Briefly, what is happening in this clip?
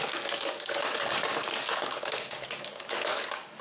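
Crinkly clear plastic packaging being pulled off and handled by hand.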